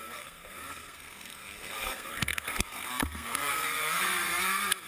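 KTM SX125 125cc single-cylinder two-stroke motocross engine at full throttle, heard from the rider's helmet, getting louder about two seconds in and climbing in revs through the second half. A few sharp knocks cut across it, with wind on the helmet microphone.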